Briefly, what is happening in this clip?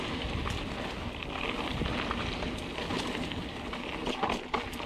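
Mountain bike ridden fast down a dry dirt and rock trail: tyres rumbling and crunching over dirt and loose stones, with the bike's chain and frame rattling and clicking over the bumps.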